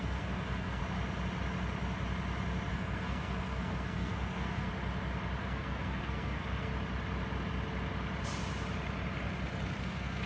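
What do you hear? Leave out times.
Heavy diesel truck engine idling steadily.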